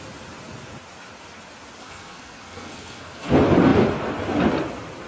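Steady rain hiss, then a loud clap of thunder about three seconds in, rumbling with a second swell a moment later before dying away.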